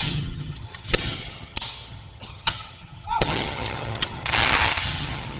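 Consumer fireworks going off: several sharp pops spaced about a second apart, a short whistle about three and a half seconds in, then about a second of crackling as a shower of sparks comes down.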